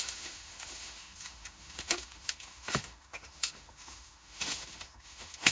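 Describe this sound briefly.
Dry bamboo stems and twigs snapping and rustling as they are pulled and handled by hand.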